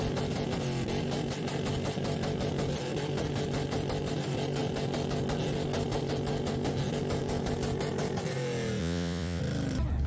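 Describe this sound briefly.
Modified Toyota Mark II's engine revved up and held at high revs, with its exhaust popping and crackling rapidly and continuously from a pops-and-crackles setting switched on for show.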